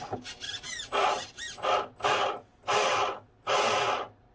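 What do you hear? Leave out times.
RC boat rudder servo whining in short, repeated bursts as the rudder is swung back and forth from the transmitter, each burst sweeping in pitch.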